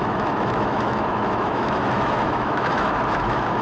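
Loud, steady vehicle noise: engine and road noise of a car on the move, with no clear pitch and no impacts.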